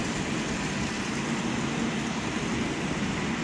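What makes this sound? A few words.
model train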